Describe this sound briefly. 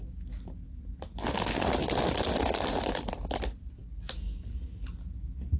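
A crinkly plastic snack bag of banana chips rustling in several bursts as it is handled, with crunching and chewing of the dried banana chips in between.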